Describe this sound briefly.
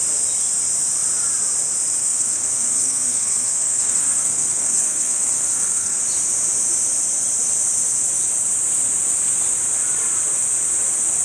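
Cicadas buzzing in a steady high-pitched summer chorus that holds unbroken throughout.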